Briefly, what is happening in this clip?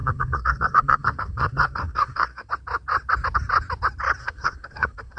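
Chukar partridge calling.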